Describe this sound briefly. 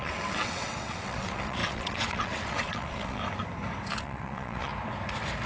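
A person chewing a mouthful of banh mi sandwich with the mouth closed: a run of small, irregular crunches and clicks over a steady low hum.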